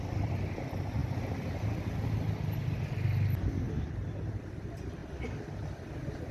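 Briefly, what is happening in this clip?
Road traffic.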